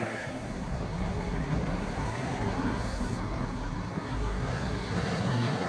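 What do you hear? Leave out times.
Car engines running and revving on a city street.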